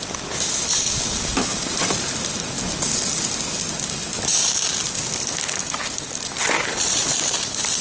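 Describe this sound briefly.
Burning plastic Lego TIE fighter model: the flames crackle and sizzle steadily, with many sharp pops scattered throughout.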